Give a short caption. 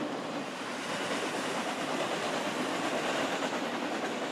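A long freight train of autorack cars rolling past.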